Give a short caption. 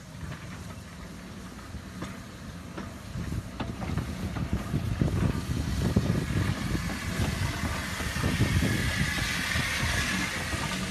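Steam locomotive 6412, a GWR 6400 class 0-6-0 pannier tank, moving a push-pull autotrain past at low speed. Clicks of wheels on the rails build into a low rumble, and steam hisses.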